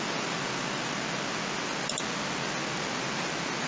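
A single left-button click of a computer mouse about two seconds in, its press and release heard as two quick ticks, over faint steady hiss.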